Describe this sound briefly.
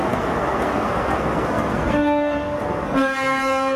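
Train's two-tone horn.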